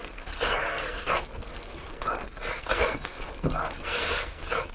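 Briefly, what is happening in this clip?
Close-miked eating of braised pig's trotters: chewing, biting and lip-smacking as a string of irregular wet clicks and smacks, with gloved hands pulling the meat apart.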